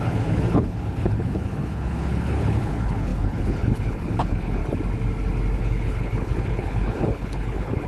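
Cabin noise of a moving bus: the engine and tyres give a steady, heavy low rumble, with a few brief rattles and clicks from the body.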